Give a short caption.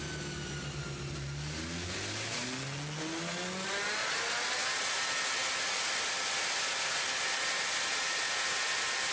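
MV Agusta Brutale 1090RR's inline four-cylinder engine with its exhaust dB killer fitted, run on a chassis dyno.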